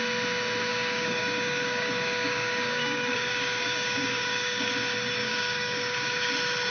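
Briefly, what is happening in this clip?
Electric heat gun blowing hot air steadily over adhesive-lined heat-shrink butt connectors, shrinking and sealing a spliced fuel injector harness.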